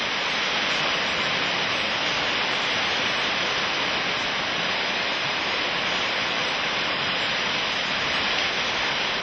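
River in flood rushing through its channel: a steady, loud rush of water that eases slightly near the end.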